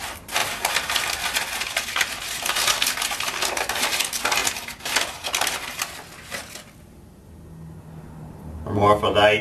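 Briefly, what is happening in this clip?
A cardboard mailing box being opened by hand: scattered tearing and scraping of tape and cardboard.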